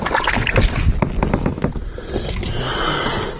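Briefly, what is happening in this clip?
Water splashing and sloshing as a hooked trout thrashes at the surface beside the boat and is landed, with knocks and rustles of the rod, net and fish being handled.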